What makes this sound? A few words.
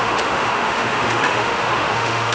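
ambient noise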